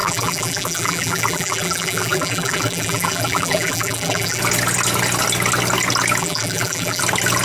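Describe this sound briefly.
Aquarium water trickling and bubbling with steady fine crackle, over a low steady hum from a running aquarium filter.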